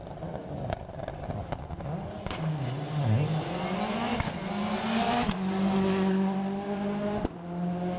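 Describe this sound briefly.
Peugeot 206 rally car engine at racing revs, pitch climbing and dropping again and again through gear changes and lifts as it passes and corners.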